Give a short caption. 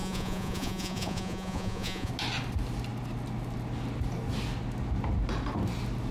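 Kitchen work: scattered clinks and knocks of dishes, pans and utensils over a steady low hum.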